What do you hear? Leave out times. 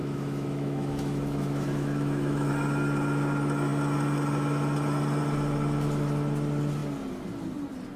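A bus engine running steadily at one pitch.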